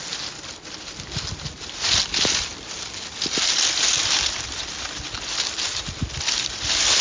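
Dry fallen leaves rustling and crackling as a fox cub roots and burrows through the leaf litter, in uneven bursts.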